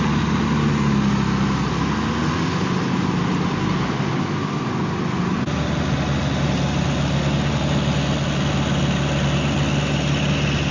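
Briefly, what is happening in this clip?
Kubota tractor's diesel engine running under load as it pulls a rotary tiller through a flooded rice paddy. The engine note dips and recovers a couple of times.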